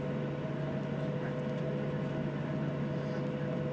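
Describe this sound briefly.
Cabin noise of a Boeing 737-700 taxiing, heard from inside over the wing: a steady whine from its CFM56 jet engines at low thrust over a continuous rumble.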